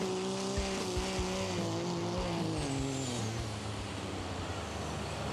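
Turbocharged diesel pulling truck under full load on the sled, engine at high revs with a steady pitch. About two seconds in, the pitch slides down as the engine is pulled down by the load, leaving a rougher, lower running sound.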